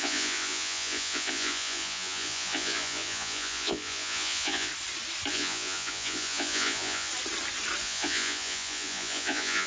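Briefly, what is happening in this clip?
Crab stir-frying in a steel wok: a steady sizzle.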